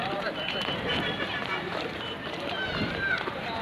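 Footsteps of a group walking on a paved road in sandals, with indistinct voices over them.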